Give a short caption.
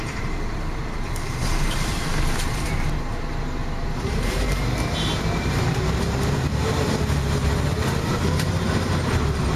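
Scania OmniCity articulated bus heard from inside the passenger saloon while on the move: a steady engine drone with a whine that rises and falls in pitch as the bus speeds up and slows.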